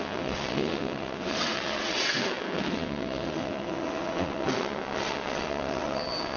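Steady machinery noise with faint humming tones, a few light knocks breaking through.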